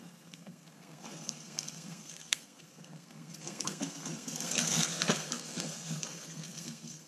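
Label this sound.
hand saw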